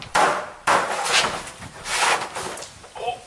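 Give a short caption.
A string of sharp knocks, cracks and taps, with scraping in between, as a cured fiberglass shell is pried and worked free of its waxed mold and handled.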